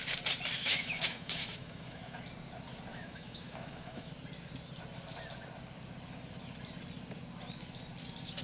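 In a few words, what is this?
shovel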